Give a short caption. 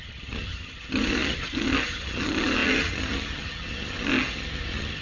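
Dirt bike engine heard from a helmet-mounted camera, its pitch rising and falling repeatedly as the rider rolls on and off the throttle over a rough dirt track. Low rumble and scattered clattering knocks from the bike over the bumps run under the engine.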